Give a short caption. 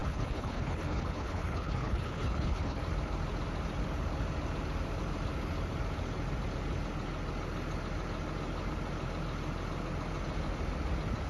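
1997 Isuzu FTR dump truck's diesel engine running steadily at idle while the dump bed is raised.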